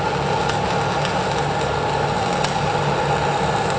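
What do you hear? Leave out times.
Dual shield flux-core welding arc (ESAB 7100 wire under C25 gas) running a fill pass on vertical plate, at a raised 26.5 volts and 480 wire feed speed.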